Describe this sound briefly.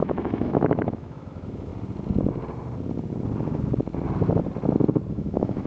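Wind buffeting the camera microphone: a low rumble that swells and drops in irregular gusts.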